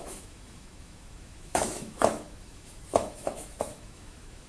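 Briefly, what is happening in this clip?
A cat pawing at a cardboard box toy with holes, making light, irregular taps and knocks on the cardboard.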